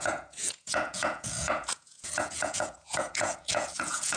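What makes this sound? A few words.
knife chopping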